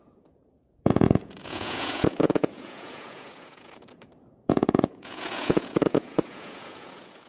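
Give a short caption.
Aerial fireworks bursting.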